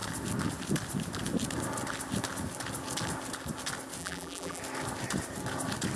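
A jogger's running footsteps, a quick steady rhythm of footfalls, heard through a hand-held phone that jostles with every stride.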